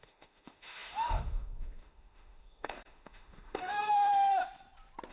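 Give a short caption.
Tennis player grunting loudly on his shots in a clay-court rally.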